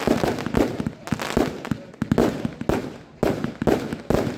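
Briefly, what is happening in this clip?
Aerial fireworks bursting in rapid, continuous succession.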